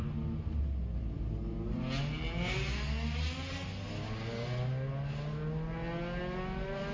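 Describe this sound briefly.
Car engine heard from inside the cabin, accelerating hard through the gears.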